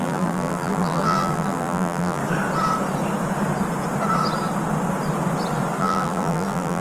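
A goose honking repeatedly, one short call about every second and a half, over steady background noise.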